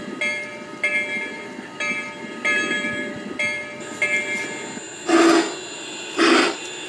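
Model Blue Comet steam locomotive running past: a rhythmic ringing sound about every two-thirds of a second, then two loud short whistle blasts about a second apart near the end.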